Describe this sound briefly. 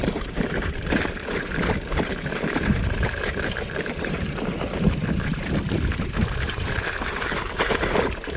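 Gravel bike rolling over a bumpy dirt track: wind buffeting the microphone over the rumble of the tyres, with frequent small knocks and rattles from the bike on the rough ground.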